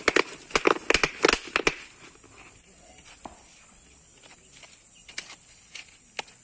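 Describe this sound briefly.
A soil-filled plastic water can being tipped over and worked to free a plant's root ball.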